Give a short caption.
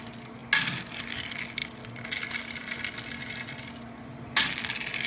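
Hardwood pellets pouring and rattling into a 12-inch perforated steel smoke tube as it is filled, a dense clatter of small hard clicks.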